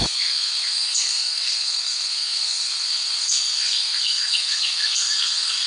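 Outdoor nature ambience: a steady high-pitched insect drone with many quick, falling bird chirps scattered over it.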